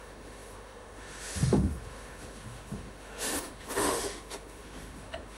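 Noodles being slurped from a bowl: two short slurps about three and a half and four seconds in, after a soft low bump about one and a half seconds in.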